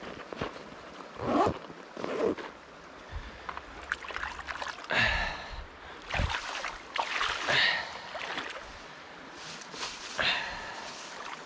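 Irregular splashing and sloshing in shallow, muddy water as a landing net holding a chub is handled and bare feet shift at the water's edge. The sound comes in short bursts a second or two apart.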